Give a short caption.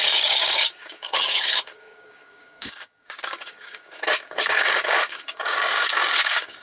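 Small hand file scraping along the edges of 1/8-inch aluminium plate in repeated strokes with short pauses, filing off the CNC holding tabs.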